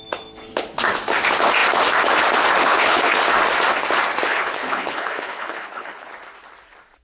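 The last held note of a violin and guitar dies away, then an audience applauds. The applause swells quickly about half a second in and fades out gradually, ending shortly before the end.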